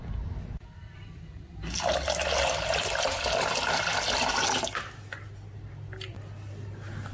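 Water poured from a measuring jug into a stainless steel saucepan of brine spices: a steady splashing pour of about three seconds that stops abruptly about four and a half seconds in.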